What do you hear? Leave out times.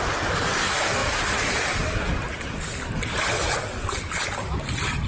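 Sea surf washing in.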